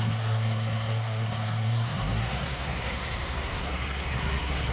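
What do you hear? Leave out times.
Original Gray Marine 140 flathead six-cylinder engine of a 1954 Century Resorter speedboat idling smoothly in neutral, purring.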